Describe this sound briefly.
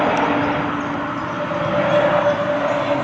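Airbus A320neo's CFM LEAP-1A turbofans on final approach: a steady jet rush with a whining tone that slowly falls in pitch.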